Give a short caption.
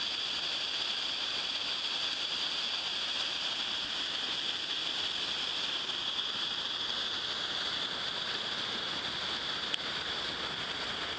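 Whitewater waterfall and rapids pouring over rock: a steady, loud rush of water.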